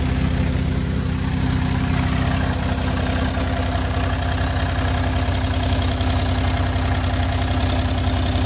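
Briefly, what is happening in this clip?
Airman portable air compressor's diesel engine idling, a steady unbroken drone.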